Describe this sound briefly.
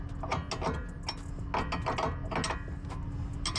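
Ratcheting wrench clicking in short, irregular runs as a bolt on a Honda Civic's front camber arm is worked during installation, with sharp metal clinks of the tool against the suspension.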